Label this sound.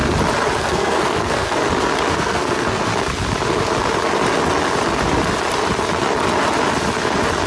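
rain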